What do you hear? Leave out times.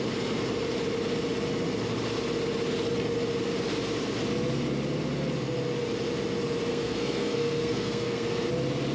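Offshore 25 motorboat's engine running steadily under way, with wind and water noise.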